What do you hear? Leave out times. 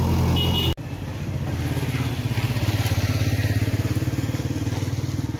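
Diesel engines of a JCB backhoe loader and a tractor running.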